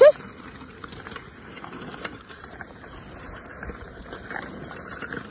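A brief, loud, high-pitched shriek from a girl's voice about a quarter second in, rising slightly in pitch, then a low outdoor background with faint scattered clicks.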